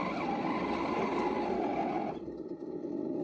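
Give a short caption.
An RC rock crawler's electric motor and gearbox whine in two throttle bursts as it crawls over rocks, under a steady rumble of the drivetrain and tyres.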